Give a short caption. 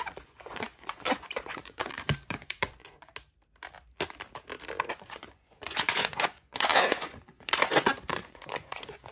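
Inflated latex modelling balloons rubbing and twisting under the hands as they are shaped, in irregular bursts with a couple of short pauses.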